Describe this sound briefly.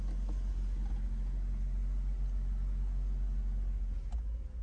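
A 1990 Chevrolet S10's four-cylinder engine being started with the key: a few clicks.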